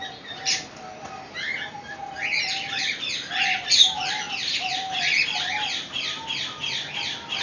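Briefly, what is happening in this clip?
Caged budgerigars and cockatiels chirping and chattering.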